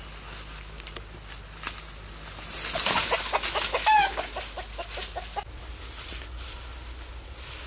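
A rooster clucking in a quick run of short notes with one higher squawk, about three and a half seconds in. Just before it comes a loud rustle of dry bamboo leaves.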